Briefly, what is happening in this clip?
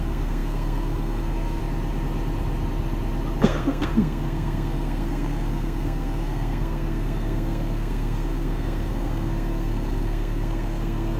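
Excavator's diesel engine idling steadily.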